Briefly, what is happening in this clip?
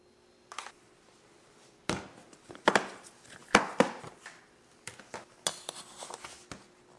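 Kitchenware being handled.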